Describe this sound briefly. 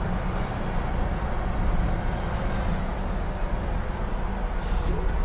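Interior cabin noise of a Scania L94IB bus on the move: a steady diesel engine drone and road rumble.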